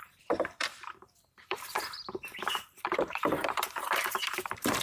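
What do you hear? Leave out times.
Close handling noises as a small fish is worked off a hook by hand over a plastic tub of water: irregular clicks, rustles and wet slaps.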